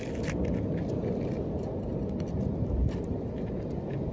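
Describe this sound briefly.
A metal knife blade scraping and picking moss and growth off a small turtle's shell: scattered scratches and sharp little clicks, a few louder ones, over a steady low rumble.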